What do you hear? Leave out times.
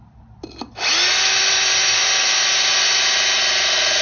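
Power drill spinning a diamond hole saw into the glazed ceramic base of a plant pot, wetted with water.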